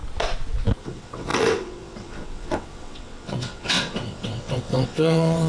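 The hood of a Chevrolet Camaro SS being unlatched and lifted: a few sharp metallic clicks and knocks from the hood latch and hood, with handling rumble in the first second. A short steady pitched hum sounds near the end.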